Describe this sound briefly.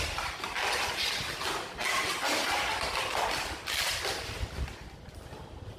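Latex modelling balloons being twisted and handled.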